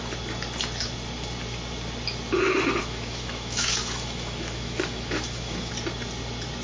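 People eating crispy fried chicken by hand: scattered small crackles and wet chewing noises, with two louder short bursts about two and a half and three and a half seconds in.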